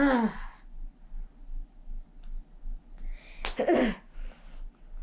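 A child's brief wordless vocal sounds, one near the start and one about three and a half seconds in. The second is led by a breath and a sharp click.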